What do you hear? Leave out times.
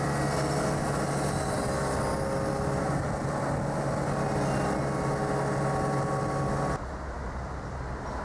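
Tracked hydraulic excavator's diesel engine running under work, with steady tones that shift in pitch now and then as the arm and bucket move.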